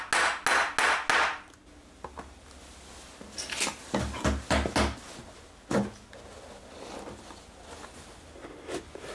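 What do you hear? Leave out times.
Shoemaker's hammer striking, in runs of four or five quick, sharp blows with pauses between.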